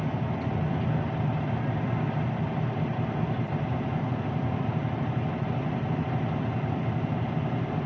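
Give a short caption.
Semi truck's diesel engine running steadily at low revs while the rig reverses slowly.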